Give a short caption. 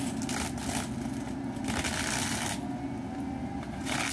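Wacker Neuson ET65 mini excavator's diesel engine running steadily under load, driving a hydraulic forestry mulcher whose spinning rotor chews through shrubs and branches.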